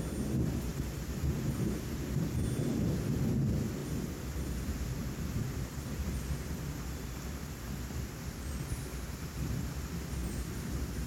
Sound effects > Natural elements and explosions
Thunder rumbling with wind chimes in distance.